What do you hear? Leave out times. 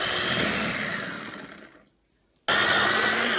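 Ganiza electric food chopper's motor running at full speed.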